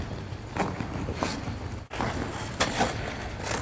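Figure skate blades on ice: several short scrapes as the skater pushes off, over steady rink noise, with a brief break in the sound about halfway through.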